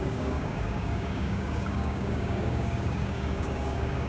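Steady city street ambience: a continuous low rumble with a faint steady hum through it, and no single event standing out.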